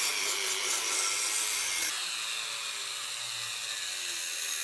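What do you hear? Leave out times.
Hand-held rotary tool whining as it grinds petrified crust out of a corroded metal powder box, its pitch rising and falling with the load, broken by several abrupt cuts.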